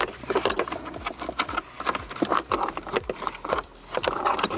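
Thick wiring-loom cable being pushed and fed behind plastic dashboard panels: irregular rustling, with many sharp clicks and knocks of cable and hands against the plastic trim.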